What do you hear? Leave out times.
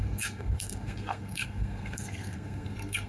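Close-up mouth sounds of a person eating fried chicken by hand: irregular wet chewing, with scattered short clicks and smacks from biting and finger licking.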